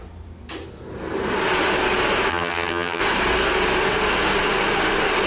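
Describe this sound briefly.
A few knocks.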